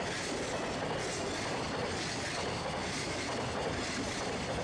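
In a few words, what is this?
freight train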